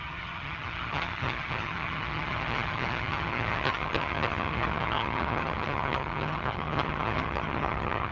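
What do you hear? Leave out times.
Diesel locomotive running up and past with a passenger train.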